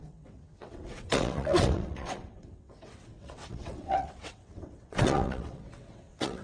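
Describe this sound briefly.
Steel shipping container door being forced open: its locking-bar handles and rods clank and bang in a string of sharp metal knocks.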